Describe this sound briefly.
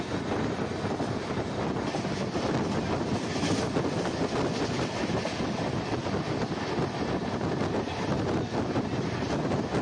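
Express passenger train running at speed, heard from inside a coach: a loud, steady rumble of the wheels on the rails.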